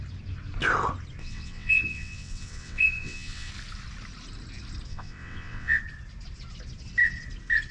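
Bird calls: a loud falling call about half a second in, then short single whistled chirps, two higher ones around one and a half and two and a half seconds in and three lower ones near the end, over a low steady rumble of breeze on the microphone.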